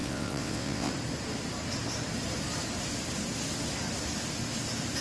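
Wok burners and kitchen extraction hood of a commercial Chinese kitchen running, a steady rushing noise, with a light knock of a metal utensil about a second in.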